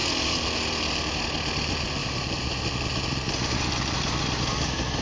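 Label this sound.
snowmobile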